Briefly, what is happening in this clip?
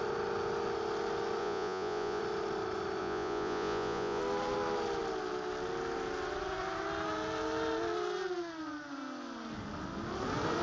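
Mini-H quadcopter's brushless motors spinning HQ 5x4 propellers in flight, a steady multi-pitched whine that wavers with the throttle.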